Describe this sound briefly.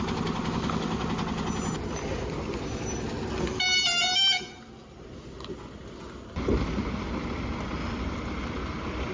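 Heavily loaded goods lorry's diesel engine running as it climbs a hairpin bend.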